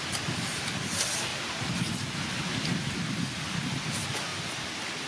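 Close-up eating sounds of grilled catfish being bitten and chewed by hand, with scattered short mouth clicks over a steady hiss.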